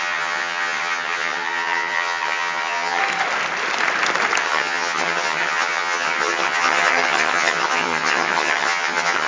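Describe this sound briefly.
Large audience in an auditorium applauding without a break: dense, continuous clapping with scattered voices.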